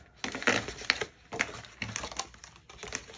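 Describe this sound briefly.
Tarot cards being picked up off a table and gathered into a stack: an irregular run of quick papery slides, taps and rustles.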